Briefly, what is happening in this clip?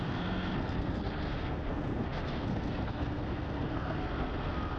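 Honda ATV engine running as the quad is ridden over sand dunes, with heavy wind buffeting the microphone.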